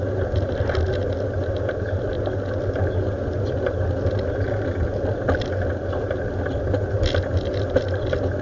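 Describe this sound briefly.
Steady low rumble and road noise from the moving vehicle carrying the camera, with scattered light clicks and rattles.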